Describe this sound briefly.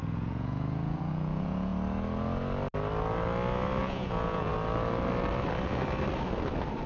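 2022 Yamaha R7's parallel-twin engine through a Yoshimura exhaust, pulling away and accelerating with its pitch rising steadily.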